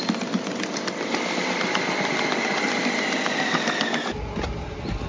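Road traffic going past below a pedestrian overpass, with scattered footstep clicks on its steps. A low rumble sets in abruptly about three-quarters of the way through.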